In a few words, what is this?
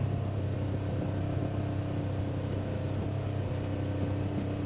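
UTV engine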